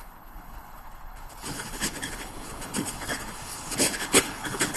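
A man crying quietly: shaky breaths and sniffles that start about one and a half seconds in and come in sharper catches near the end.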